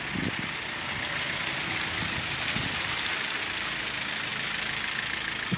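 UAZ-452 van's engine running steadily as the van crawls through deep mud.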